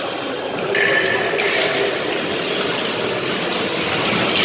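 Sports hall ambience during a fencing bout: a steady background hum of the hall with a few short scraping sounds, near a second in and again near the end.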